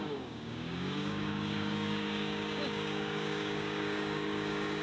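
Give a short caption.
Personal hovercraft engine and fan running at full throttle as the craft is driven up onto the sand.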